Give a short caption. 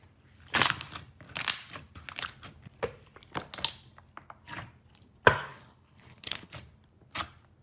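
Clear jelly slime squished and pressed by hand, giving a series of wet pops and crackles as trapped air bursts.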